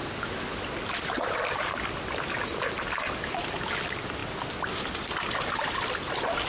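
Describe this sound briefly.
Shallow stream water splashing and sloshing in irregular bursts as a person wades through it and pulls a large fish through the water.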